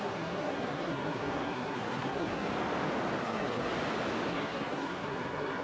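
Ocean surf breaking on a sandy beach, heard from a distance as a steady, even wash with no single wave standing out.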